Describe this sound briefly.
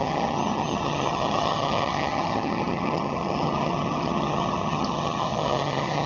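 A steady roar of road traffic passing close, mixed with the jet engines of an easyJet airliner at takeoff power as it lifts off and climbs away.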